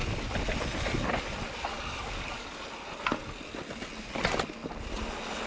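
Mountain bike rolling down a dirt trail: wind buffeting the microphone over the noise of tyres and rattling bike parts, with a couple of sharp knocks about three and four seconds in.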